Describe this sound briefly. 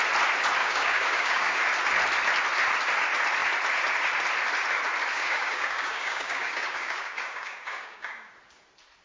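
Applause: many hands clapping steadily.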